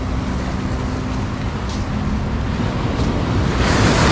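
Ocean waves washing onto a sandy beach, with wind; the rush of surf swells louder near the end. A faint steady hum fades out about two and a half seconds in.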